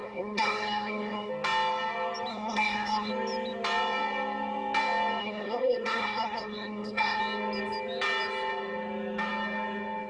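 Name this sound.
church bell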